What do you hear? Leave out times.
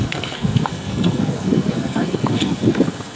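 Irregular sharp pops of tennis balls struck by racquets and bouncing on hard courts, over a low background murmur with faint voices.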